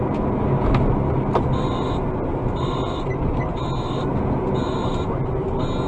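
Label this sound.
garbage truck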